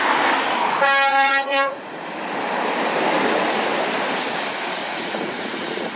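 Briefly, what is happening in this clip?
Lorries passing on a wet road, their tyres hissing through standing water.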